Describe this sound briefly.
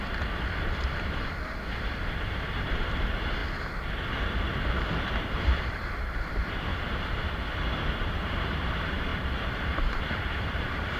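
Wind buffeting an action camera's microphone over water rushing and splashing under a kiteboard riding across the sea.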